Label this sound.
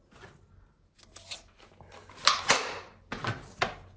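toy blaster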